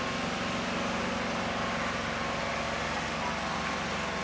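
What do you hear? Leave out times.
A small engine running steadily at an even pitch, over a steady hiss.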